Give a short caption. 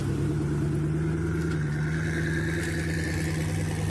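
Koenigsegg Agera's twin-turbo V8 running at low revs as the supercar rolls away slowly, a steady deep drone.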